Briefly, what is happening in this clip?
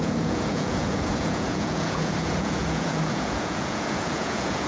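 Four Yamaha 425-hp XTO V8 outboards running in reverse, a steady low engine drone under wind and water noise.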